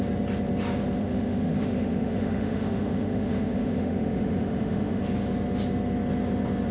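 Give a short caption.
Heuliez GX 137 L city bus engine running steadily at idle, heard from inside the bus, with a few faint clicks and rattles over the hum.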